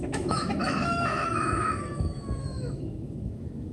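A rooster crows once: one long call of about two and a half seconds that drops in pitch at its end.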